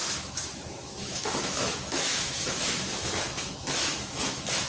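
Wet afang leaves rustling against the fabric of an upturned umbrella as a hand spreads them out, a series of soft, irregular brushing rustles.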